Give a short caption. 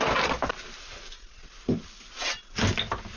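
Digging into hard earth and stone with a wooden-handled hand tool: irregular strikes and scrapes, with loose soil and stones rattling down.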